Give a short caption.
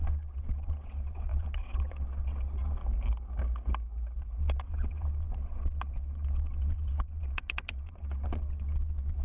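Mountain bike rolling over a rocky dirt trail, recorded on a GoPro: a steady low rumble of wind buffeting the microphone, with frequent clicks and knocks from the bike rattling over the rough ground.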